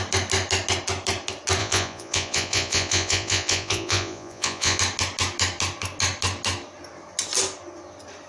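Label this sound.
knife tapping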